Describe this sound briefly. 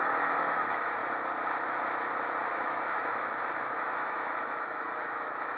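Quad bike engine running while riding, heard from on board.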